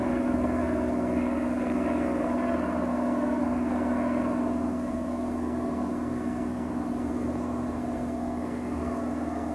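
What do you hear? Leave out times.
Robinson R44 helicopter flying away after takeoff: its piston engine and two-blade rotor give a steady humming drone that fades gradually as it climbs into the distance, the higher sounds dying away first.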